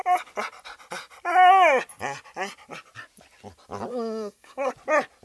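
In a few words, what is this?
dog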